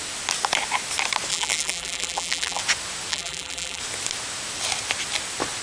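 Irregular sharp clicks and light taps, a quick cluster in the first half and a few more later, with one louder click a little past four seconds in.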